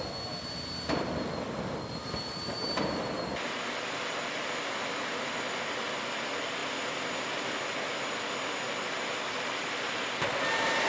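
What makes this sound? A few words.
jet engine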